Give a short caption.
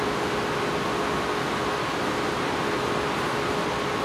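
Steady rushing noise of running kitchen equipment with a constant low hum, unchanging throughout, while a large pot of stuffed grape leaves cooks on its burner.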